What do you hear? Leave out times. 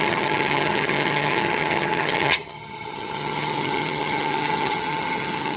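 Metal lathe running steadily with its chuck turning while cutting a .875 UNF screw thread on a shaft.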